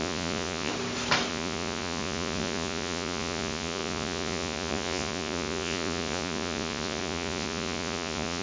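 Steady hum of a kitchen ventilation fan with two held low tones, under a wooden spoon stirring stew in a metal saucepan, which gives a light knock about one and a half seconds in.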